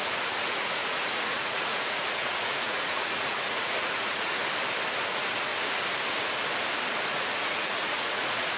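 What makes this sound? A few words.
waterfall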